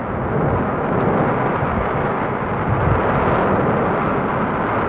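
A volcanic eruption rumbling: a continuous, dense, low noise without distinct separate blasts.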